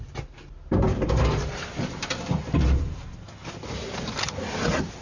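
Knocks, bumps and scuffling from someone moving around and handling wiring inside a car's trunk, with a few louder thuds about a half, one and two seconds in.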